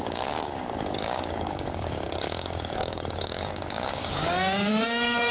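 Small model-aircraft engine driving a giant paper-airplane model. It runs with a rough rattle, then revs up about four and a half seconds in to a steady high-pitched drone as the plane is launched.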